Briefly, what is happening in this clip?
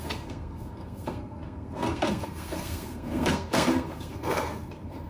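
Plastic mesh pre-filter being pressed and seated onto the front of a Samsung AX60R5080WD air purifier: several light plastic knocks and clicks.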